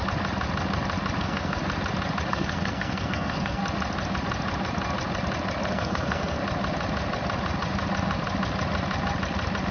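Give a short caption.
Yanmar single-cylinder diesel engine of a Quick G1000 two-wheel hand tractor running steadily under plowing load in a flooded paddy, with a fast, even knocking beat.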